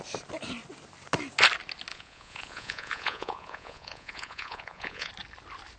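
A boy's strained vocal cries during a scuffle, with a few sharp knocks. From about one and a half seconds in comes dense, irregular crunching and crackling as a green-skinned fruit's rind is broken open and its stringy flesh torn apart by hand.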